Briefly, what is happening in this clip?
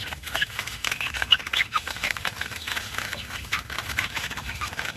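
Domestic chickens clucking and calling while feeding.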